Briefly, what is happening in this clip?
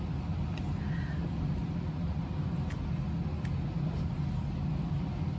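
A steady low background hum, with a few faint light ticks scattered through it: a diamond-painting drill pen tapping resin drills onto the canvas.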